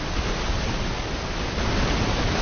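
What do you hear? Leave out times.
Steady hiss of recording noise spread evenly across the whole range. It starts abruptly and slowly grows louder.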